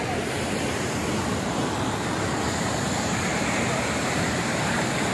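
Waterfall and white-water rapids: a loud, steady rush of falling, tumbling water.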